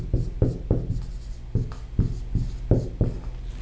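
Dry-erase marker writing on a whiteboard: a quick run of short, separate strokes.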